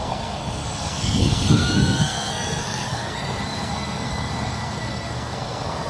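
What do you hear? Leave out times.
Whine of the electric motor and propeller of an E-flite UMX Yak 54 micro RC aerobatic plane in flight.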